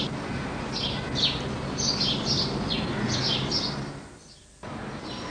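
Small birds chirping, short high chirps coming in quick groups several times a second, over a steady background hiss and low hum. The sound drops away briefly near the end, then the background comes back.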